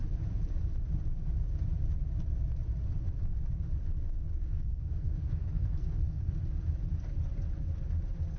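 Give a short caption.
Steady low rumble of a car driving in rain, heard from inside the cabin.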